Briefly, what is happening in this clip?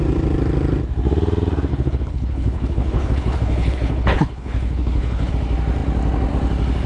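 Kawasaki Ninja 300's parallel-twin motorcycle engine running at low speed on a rough track.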